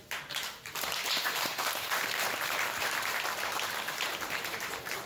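Crowd applauding: many hands clapping at once, starting about a third of a second in and growing louder about a second in.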